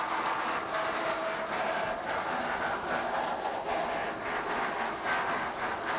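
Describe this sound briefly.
Turbo-Max 6035 feeder wagon's PTO-driven reel mixer running, its roller chains and sprockets rattling in a steady mechanical clatter.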